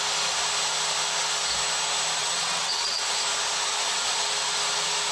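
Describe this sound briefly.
Plunge router with a carbide end mill switched on, spinning up quickly to a steady high whine and running evenly.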